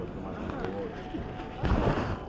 Centrum Handlowe Turzyn, Szczecin, Poland
Ambiance inside supermarket.